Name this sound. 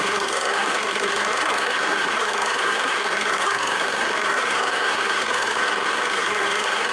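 film projector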